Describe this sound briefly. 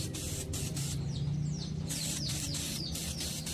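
Aerosol spray can of clear gloss hissing in a rapid stutter, with two short breaks.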